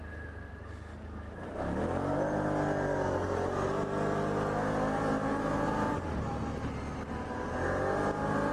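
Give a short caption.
ATV engine idling with a low steady hum.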